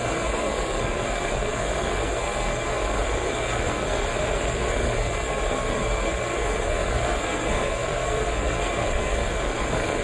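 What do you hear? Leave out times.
Ridgid shop vacuum running steadily, its hose sucking dust out of the back of an electric dryer. A loud, even rush of air with a thin high-pitched whine on top.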